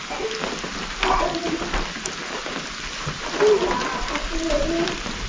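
Steady rain falling, with faint voices talking now and then in the background.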